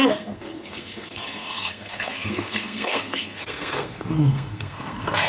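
A man's wordless pained moans and hums while eating very spicy noodles, one near the start and a falling one near the end. Two short sharp sounds break in, the louder about halfway through and another near the end.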